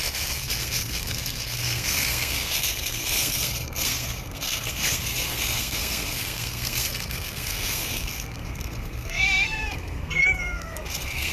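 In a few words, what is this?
cat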